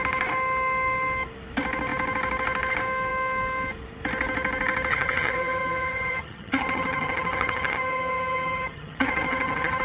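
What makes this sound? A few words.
HIFU machine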